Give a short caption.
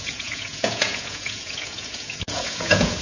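Chopped onion, garlic and chilli sizzling in hot oil in a non-stick pan, with a steady hiss.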